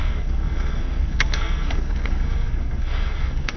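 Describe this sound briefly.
Mountain bike ridden along a dirt singletrack, heard from the rider's camera: tyres rolling over the dirt with a steady low rumble, while the bike rattles and clicks over bumps and roots.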